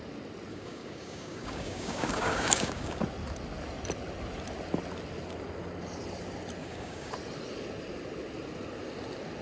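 Steady rush of a fast-flowing river over rocks. About two seconds in there is a brief louder burst of noise, followed by a few faint sharp clicks.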